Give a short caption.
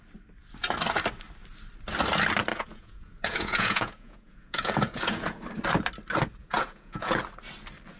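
Steel shovel blades scraping and digging into dry, stony soil, in quick irregular scrapes and crunches.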